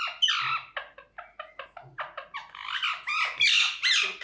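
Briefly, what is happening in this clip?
Ringneck parakeet calling in irregular bursts of chattering squawks.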